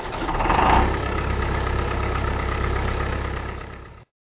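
An engine running at idle: it builds over the first second, then runs steadily with a fast low pulsing, tapers off and cuts off about four seconds in.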